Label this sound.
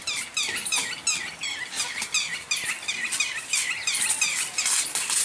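bird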